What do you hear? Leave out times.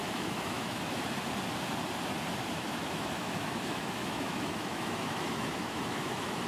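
Floodwater from a stream swollen by heavy rain rushing over a concrete weir and churning below it, a loud, steady rush of water.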